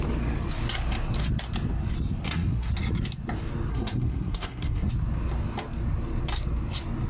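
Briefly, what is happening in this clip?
Ratchet wrench clicking in quick runs as bolts are undone on the condenser fan mount of a package air-conditioning unit, over a steady low rumble.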